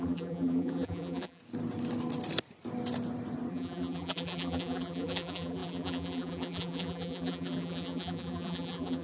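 Black foam cushioning strip being handled and cut by hand: faint scratchy rustles and small clicks, thicker in the second half, over a steady low hum.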